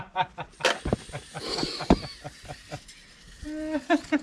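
Boots stepping on a concrete footing, with two heavy thumps about a second apart. Short voiced sounds from a person at the start, and a brief hum near the end.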